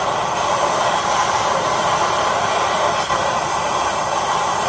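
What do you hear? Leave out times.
Handheld gas torch burning steadily with an even hissing rush.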